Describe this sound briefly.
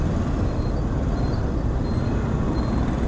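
Riding a Yamaha FZ motorcycle through city traffic: a steady, loud rush of wind on the microphone mixed with engine and road noise from the bike and the traffic around it.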